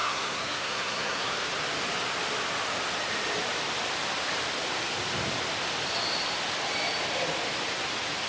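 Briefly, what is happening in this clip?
Steady rushing of an indoor waterfall, with faint, scattered bird calls from the aviary over it.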